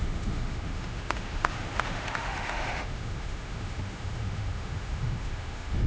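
Steady rain falling, a recorded rain ambience, with a few sharp drop hits about one and a half seconds in. A low rumble of thunder swells near the end.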